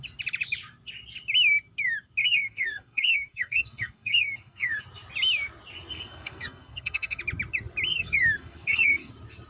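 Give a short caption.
Pelanduk semak babblers calling in a busy chorus.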